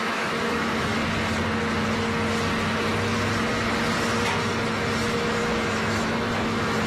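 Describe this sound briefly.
Hitachi ZAXIS hydraulic excavator's diesel engine running steadily under working load as the machine swings and digs, a constant loud drone.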